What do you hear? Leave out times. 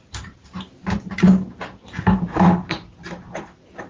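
Scattered clicks and knocks of metal parts being handled as an electric scooter's rear wheel is refitted and its axle bolt pushed through the frame and hub.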